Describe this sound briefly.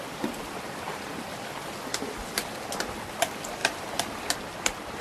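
Running water of a small stream.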